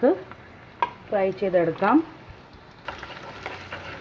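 Chopped ginger and garlic sizzling in hot oil in a frying pan as a spoon stirs them; the crackling sizzle grows louder about three seconds in. A voice speaks briefly twice in the first half.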